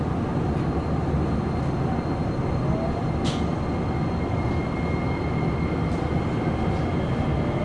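Nagoya Municipal Subway Type 6050 train heard from inside the car: a steady running rumble of wheels and motors. A faint rising motor tone comes briefly about two and a half seconds in and again near the end.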